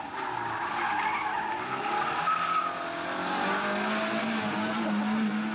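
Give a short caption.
Small hatchback slalom car's engine revving up and down again and again as the car slides around, its tyres squealing and skidding on dusty asphalt.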